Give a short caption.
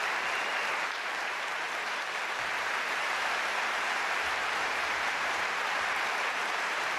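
Concert audience applauding steadily.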